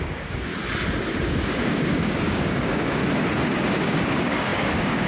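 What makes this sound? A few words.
ocean waves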